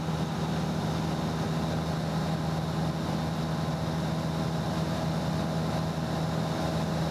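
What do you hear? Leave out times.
Aircraft engine running at steady cruise power: a constant low drone with an even rushing noise over it, unchanging throughout.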